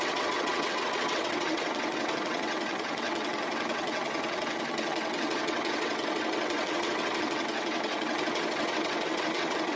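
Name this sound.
sewing machine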